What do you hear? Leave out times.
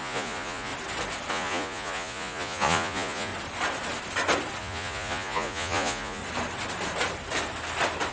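Handling noise from a hen being held on a lap and hand-fed: many small clicks and rustles scattered over a steady hiss.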